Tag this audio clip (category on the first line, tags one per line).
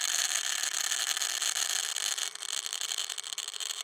Sound effects > Objects / House appliances
contact
Rice
leaf-audio
cup
Grains